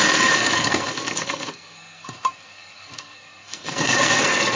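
Sewing machine stitching a shoulder seam: it runs for nearly two seconds, stops, and a couple of short clicks sound in the pause before it starts running again near the end.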